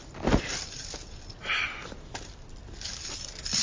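Heavy iron chain clinking and rattling as a man is thrown to the ground, with a sharp thud about half a second in and a louder clatter just before the end.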